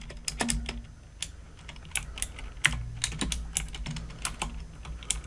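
Typing on a computer keyboard: a run of irregular keystrokes as a misspelled name is corrected and a short new name is typed.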